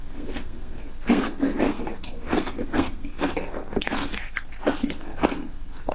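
Close-miked chewing and crunching of a mouthful of green-coated frozen foam ice bar. The crunches are sparse at first, then come thick and fast from about one and a half seconds in.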